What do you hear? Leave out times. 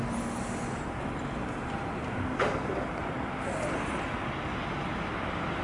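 Steady hum of city road traffic, with a few brief clicks and knocks.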